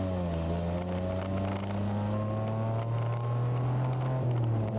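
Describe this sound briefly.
Car driving along a dirt road, heard from inside the cabin.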